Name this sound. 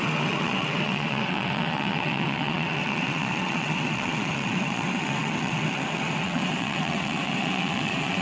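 slitter rewinder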